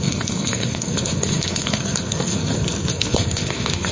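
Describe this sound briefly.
Grass and brush fire burning, with irregular sharp crackles and pops over a steady background rush.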